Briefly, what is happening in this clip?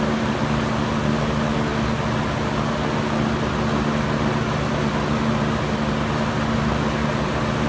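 Lakewood Model 223 box fan from the 1980s running steadily on high speed: an even rush of air over a low, steady motor hum.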